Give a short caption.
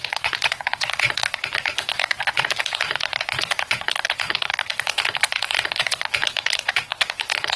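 Fast, continuous typing on a YMDK 84 mechanical keyboard in a walnut case, with lubed Akko Lavender Purple tactile switches on a PC plate, case foam, tape mod and MDA-profile keycaps: a dense run of smooth clacks.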